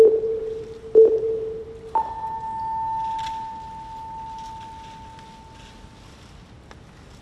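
Noon time signal: short pips a second apart, then a long tone about an octave higher that rings and fades over about four seconds. It marks the start of the moment of silent prayer.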